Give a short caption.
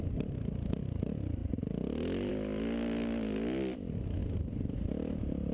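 Dirt bike engine revving up and down again and again as the bike accelerates and backs off on a trail, with rumble and knocks from the helmet-mounted camera's microphone.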